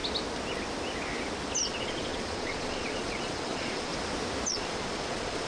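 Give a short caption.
Several birds calling over a steady background of outdoor ambience.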